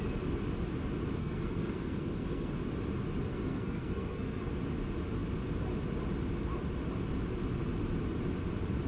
sand martins under the cliff ... colony ... one point stereo mic to minidisk ... background noise of waves ... dogs ... voices ...